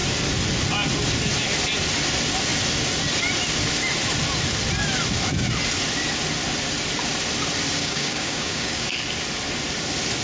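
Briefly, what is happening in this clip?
Wind rumbling in gusts on the microphone over a steady outdoor hiss, with a few sharp pops of pitched baseballs striking glove or bat, about one per pitch.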